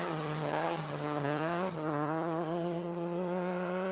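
Rally car engine running at high revs. The pitch dips briefly twice in the first two seconds, then holds high and steady.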